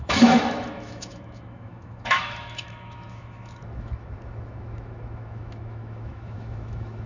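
Two pieces of split wood dropped into a stainless steel fire pit, each landing with a clang and a brief metallic ring, about two seconds apart.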